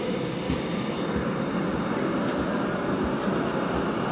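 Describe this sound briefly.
Busan Metro Line 3 train heard from inside the car, pulling away from a station into the tunnel.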